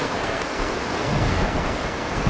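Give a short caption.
Sea waves washing onto the shore, a steady rushing wash.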